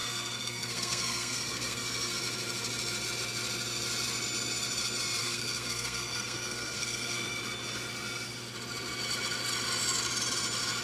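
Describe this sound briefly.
Shop Fox bandsaw running and ripping the corner off a pine 4x4 held in a 45-degree sled jig, the blade rasping steadily through the wood over the motor's constant hum, with a shop vacuum running for dust collection.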